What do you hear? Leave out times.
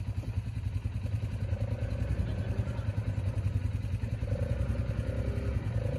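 ATV engine working hard under load as the quad digs through a deep mud hole: a low pulsing drone that slowly builds.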